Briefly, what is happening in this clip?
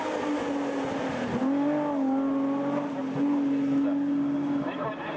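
A BMW 323i E21 hill-climb car's 2.3-litre straight-six racing engine, driven hard up a mountain road. Its pitch climbs under full acceleration and drops back again and again through the gear changes and between corners.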